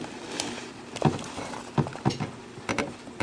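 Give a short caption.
Handling noise from a camera being worked through the cramped inside of an amplifier chassis.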